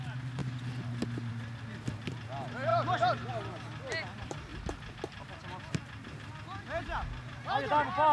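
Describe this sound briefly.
Youth football match.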